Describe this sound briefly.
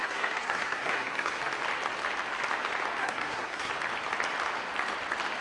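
Audience applauding steadily.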